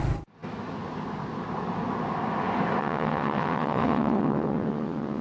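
Rushing noise of a road vehicle passing on the bridge roadway, swelling to a peak about three and a half seconds in and then fading.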